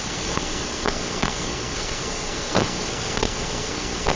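Steady static hiss and low hum from an analog FPV video receiver's audio channel recorded to DVR, broken by about six sharp pops, one of them doubled.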